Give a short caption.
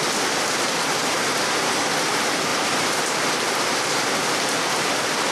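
Steady rain falling on wet city pavement: an even, unbroken hiss.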